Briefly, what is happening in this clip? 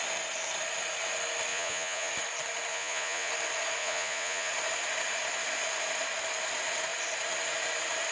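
An electric drill, mounted upside down as a homemade spindle sander, runs steadily with a whine, its sanding drum grinding against the edge of a wooden board.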